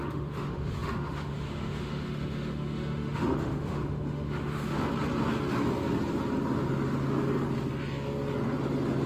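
Gas-engine wood chipper running steadily at full throttle, with a rougher grinding layer from about three and a half seconds in as branches are fed through and chipped.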